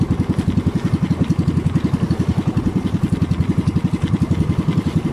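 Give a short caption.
Small engine of a motorised outrigger fishing boat running steadily with an even, fast firing beat.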